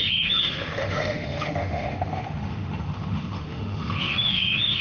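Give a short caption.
A songbird singing two short phrases, each a quick run of repeated high notes stepping down in pitch.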